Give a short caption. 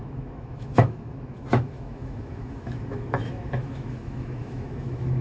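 Chinese cleaver chopping an onion on a wooden cutting board: sharp, scattered knocks of the blade on the board.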